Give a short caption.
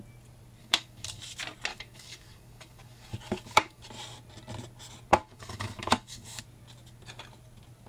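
Hands handling white cardstock on a cardboard box, pressing and smoothing the glued card into place.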